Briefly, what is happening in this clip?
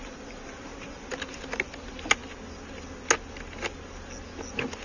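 Honeybees buzzing around an open nucleus hive, with a few bees passing close by, their pitch sliding down.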